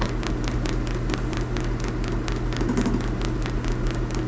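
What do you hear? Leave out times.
Homemade rotary switch spinning fast on a small motor, its contact wires clicking rapidly against the hard-drive bearing rollers as it pulses a coil, over a steady low hum.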